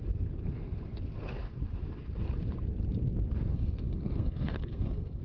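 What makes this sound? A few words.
wind noise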